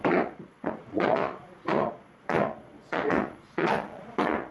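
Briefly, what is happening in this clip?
Tap shoes striking the floor as two dancers practise steps together.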